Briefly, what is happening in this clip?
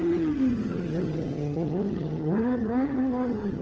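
Motorcycle engine revving hard over and over.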